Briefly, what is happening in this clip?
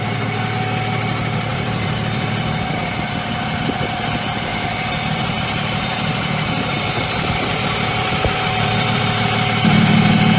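A Freightliner M2's 6.7L Cummins inline-six diesel running at a steady idle.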